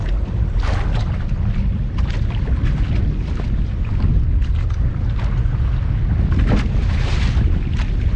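Small fishing boat at sea, with a steady low rumble of wind on the microphone and frequent short knocks and slaps against the hull.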